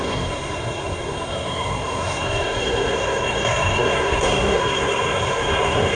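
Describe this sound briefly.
Lenze MCA-series servo motor running on a bench test, an electric whine of several steady tones that grows slowly louder.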